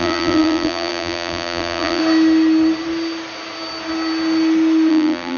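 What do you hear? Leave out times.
DeWalt plunge router running at full speed in a Trend lock jig, cutting a lock mortise into a door edge. A steady high whine.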